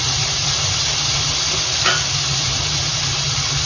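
Tomato-and-spice masala and freshly added beef mince sizzling in hot oil in a frying pan: a steady, even hiss, the mince not yet stirred in.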